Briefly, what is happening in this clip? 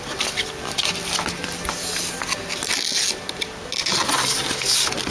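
Clear plastic binder sleeve pages crinkling and rustling as trading cards are slid into their pockets and the pages are handled.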